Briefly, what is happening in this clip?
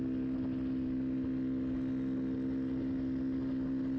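Small 125 cc single-cylinder mini bike engine heard from the rider's seat, running at a steady cruising speed.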